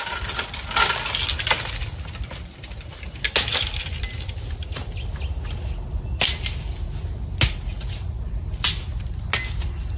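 Dry firewood being gathered and broken up: rustling of brush, then several sharp wooden cracks a second or so apart, the loudest about three and a half seconds in.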